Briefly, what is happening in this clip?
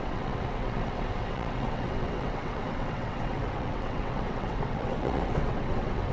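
JR Kyushu 813 series electric multiple unit running along the line, heard from inside the passenger car: a steady rumble of wheels and traction equipment with a faint steady hum.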